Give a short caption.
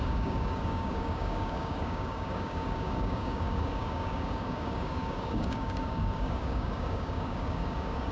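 New York City subway train running through a tight tunnel curve, heard from inside the lead car with steady wheel and track rumble.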